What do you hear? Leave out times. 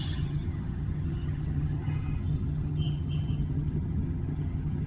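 Heavy road traffic: a steady, deep rumble of engines and tyres, with short horn toots several times.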